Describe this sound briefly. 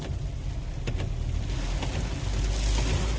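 Car interior while driving on a rain-soaked road: a steady low rumble of engine and tyres under the hiss of wet tarmac and rain on the car, with repeated swishes that come and go, as the windscreen wipers sweep.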